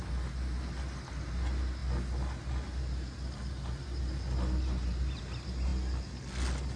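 Wind buffeting the microphone on an open ropeway chair ride: a loud, unsteady low rumble that swells and dips. A brief sharp noise about six and a half seconds in.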